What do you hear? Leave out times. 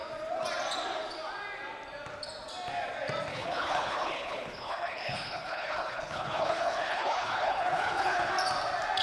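Basketball bouncing on a hardwood gym floor amid indistinct crowd and bench voices echoing in the hall.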